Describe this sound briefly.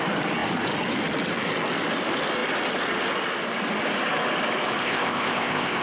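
Model train running, heard from on board: a steady whir of its motor and wheels rolling on the track.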